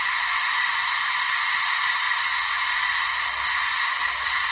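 Steady hiss of steam played through the loudspeaker of the model's ESU LokSound 5 sound decoder. This is the running sound of a Gauge 1 brass model of the Bavarian D XII (class 73) steam locomotive on a rolling test stand. It is an even hiss with no distinct chuff beat.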